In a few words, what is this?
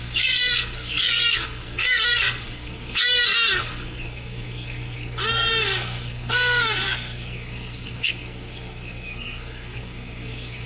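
bird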